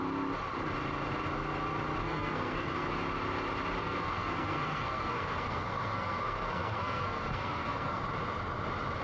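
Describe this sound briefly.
Moto Guzzi V35's air-cooled V-twin engine pulling the motorcycle along at riding speed.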